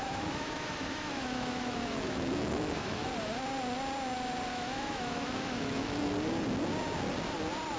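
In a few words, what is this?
drone motors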